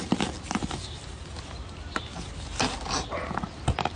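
Scattered sharp plastic clicks and taps as hands handle the inflatable boat's air valve and the pump hose's nozzle, with a louder double click near the end.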